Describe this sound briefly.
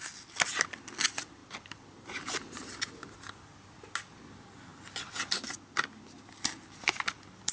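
Handling noise from a plastic package holding new RAM modules: a run of irregular sharp clicks and crackles.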